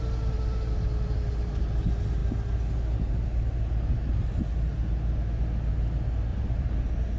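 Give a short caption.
Slow-moving car traffic passing in a queue: a steady low rumble.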